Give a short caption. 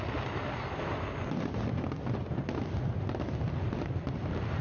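Aerial fireworks display: shells bursting one after another, with repeated sharp bangs at irregular intervals over a continuous dense crackling.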